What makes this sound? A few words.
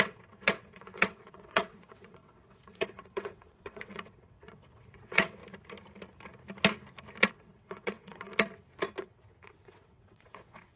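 plastic bucket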